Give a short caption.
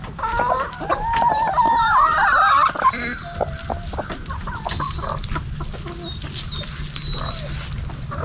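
A flock of hens clucking and calling steadily.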